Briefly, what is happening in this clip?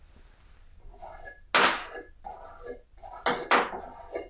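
A bristle hairbrush scrubbed back and forth over a metal spoon, the bristles scratching and the spoon clinking.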